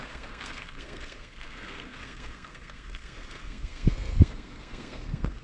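Bicycle rolling over a sandy gravel road: a steady crackly hiss of tyres and wind on the action-camera microphone, with a few short low thumps between about four and five and a half seconds in.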